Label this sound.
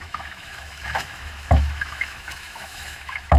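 waves on hull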